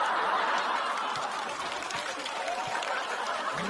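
Studio audience laughing, loudest at the start and holding up for several seconds.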